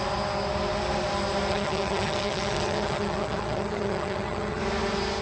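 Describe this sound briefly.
WATT 200 tethered multirotor drone hovering.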